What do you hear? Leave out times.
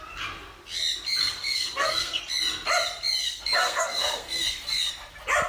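Wild boar piglets squealing: many short, high-pitched cries in quick succession, the distress squeals of piglets being caught by hand.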